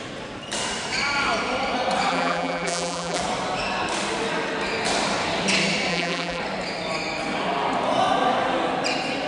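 Badminton doubles rally: about half a dozen sharp smacks of rackets hitting the shuttlecock at irregular intervals, with short squeaks of shoes on the court mat, echoing in a large hall.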